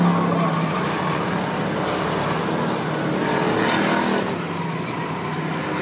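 Short-track stock car engines running hard as two cars race side by side past the stands, the engine note rising and then falling as they go by about four seconds in.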